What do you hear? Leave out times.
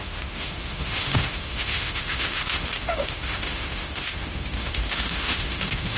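Scattered light clicks and scuffs of six-week-old Scottish terrier puppies' paws and claws moving on a concrete walkway and on loose gravel, over a faint low steady hum.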